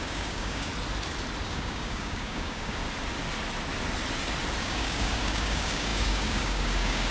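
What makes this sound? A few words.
rain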